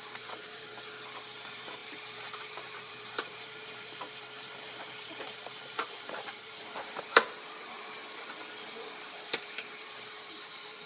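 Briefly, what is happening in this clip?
Scattered metal clinks and knocks as a sprocket is handled and slid onto the splined axle shaft inside a Komatsu GD511A motor grader's tandem drive housing.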